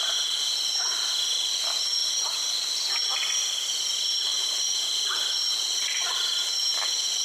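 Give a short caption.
Night chorus of crickets and other insects trilling steadily at several high pitches, with short chirps and clicks scattered through it.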